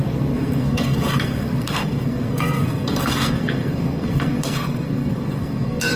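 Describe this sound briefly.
A metal spoon stirs fried chicken pieces through simmering sweet and sour sauce in a pot, scraping and clinking against the pot.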